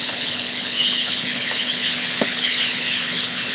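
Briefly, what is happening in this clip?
A huge roosting flock of common starlings chattering and whistling in the trees as one dense, high-pitched din.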